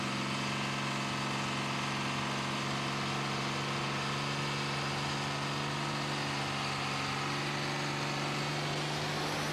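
Turbocharged diesel engine of a John Deere 4455 super stock pulling tractor held at steady high revs, building boost before the clutch is let out. The pitch and loudness stay constant throughout.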